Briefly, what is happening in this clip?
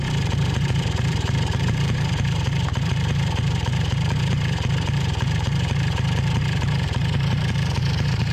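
Polaris Sportsman 90's 90cc two-stroke engine idling steadily, running on its freshly cleaned and re-installed Mikuni carburetor.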